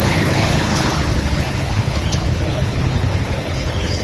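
Motorcycle engine running steadily at low speed, a low pulsing rumble, with street traffic around it.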